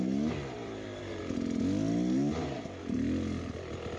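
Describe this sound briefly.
Beta X Trainer 300's two-stroke single-cylinder engine, heard from the rider's seat, revving up and down in short bursts as the bike is worked over slippery roots and rocks.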